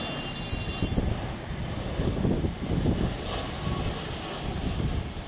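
Twin-engine jet freighter's engines on final approach with the landing gear down: a deep, steady jet rumble that grows louder around the middle as the plane passes closest.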